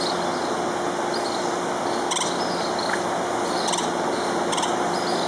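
Hispaniolan woodpecker giving three short, harsh, rapidly pulsed calls in the second half, spaced about one to one and a half seconds apart, over a faint steady background.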